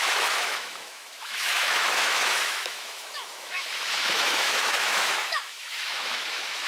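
Small Baltic Sea waves breaking and washing up a sandy shore, the surf swelling and fading about every three seconds.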